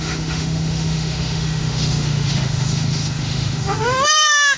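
Young goat kid bleating: a short bleat right at the start, then a longer, louder bleat that rises in pitch about four seconds in. A steady low hum runs underneath.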